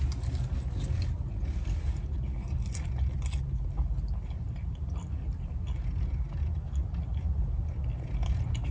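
A person chewing a forkful of loaded fries with bacon, cheese and chicken: soft, scattered mouth clicks and smacks over a steady low hum.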